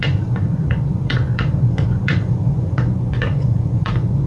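White plastic spoon stirring a juice, honey and aloe vera gel mixture in a glass bowl, clicking against the glass at an irregular pace, about two or three times a second.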